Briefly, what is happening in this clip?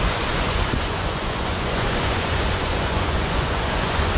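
Steady, unbroken rush of a large waterfall, water crashing onto rocks with no change in level.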